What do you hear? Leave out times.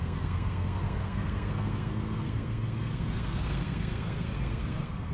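City street traffic.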